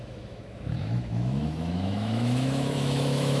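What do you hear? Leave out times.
Four-wheel-drive pickup engines revving as they climb a dirt trail.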